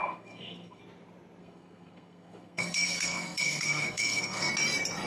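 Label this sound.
teaspoon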